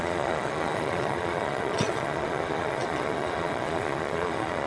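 Steady rushing noise at a street-food wok station as a large wok of rad na gravy with pork meatballs simmers and is stirred with a steel ladle; the ladle clinks once against the wok about two seconds in.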